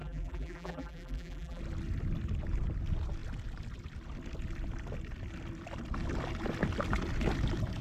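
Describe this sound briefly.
Seawater sloshing and splashing against the hull of a personal watercraft on open ocean, irregular and continuous, with a faint steady hum underneath.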